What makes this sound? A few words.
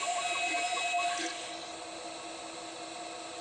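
CNC router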